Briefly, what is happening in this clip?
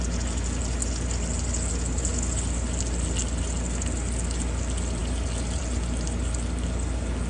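Heavy-duty soldering gun humming steadily as it heats a copper cable lug.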